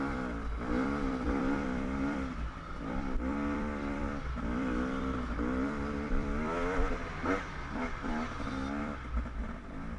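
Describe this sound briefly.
Dirt bike engine revving up and down over and over as the rider works the throttle and gears on a trail, with a steady low rumble of wind on the helmet microphone.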